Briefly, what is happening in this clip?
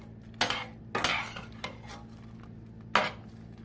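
A utensil scraping and clinking against a skillet at irregular intervals as chicken pieces are stirred and turned over in a sticky sauce, with no sizzle since the pan is off the heat.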